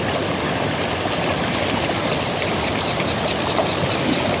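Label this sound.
ambience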